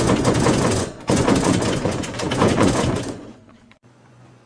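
Rapid, loud banging and rattling on a closed interior door from someone locked inside, stopping about three and a half seconds in.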